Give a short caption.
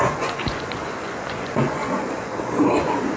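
Fabric-cutting scissors and cotton cloth being handled on a cutting table: a few light knocks and rustles.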